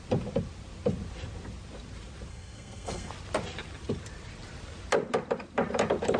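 Small hand tool clicking and knocking on the side mirror's mounting nuts inside a car door as the nuts are run on and tightened, with a quick run of clicks near the end.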